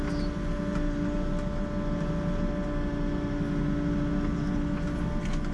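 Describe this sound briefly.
Volvo excavator's diesel engine running steadily, heard from inside the cab.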